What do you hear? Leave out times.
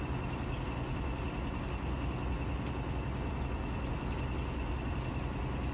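Fishing boat's engine running steadily under way, a low drone with a thin steady whine above it, mixed with the rush of water and wind.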